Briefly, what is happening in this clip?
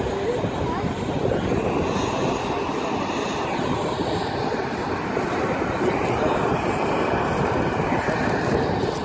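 Busy city-square ambience: a steady wash of road traffic mixed with the chatter of crowds, with no single sound standing out.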